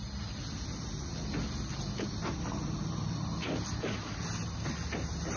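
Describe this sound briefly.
Garden hose spraying water across a lawn: a steady hiss over a low rumble.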